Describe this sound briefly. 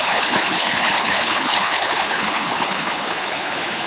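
Small spring-fed cascade running steadily, a constant rushing hiss of falling water.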